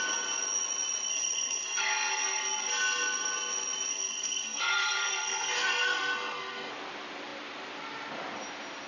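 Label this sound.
altar bell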